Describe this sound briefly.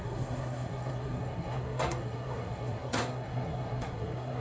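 A steady low hum with three short knocks of things being handled in the kitchen.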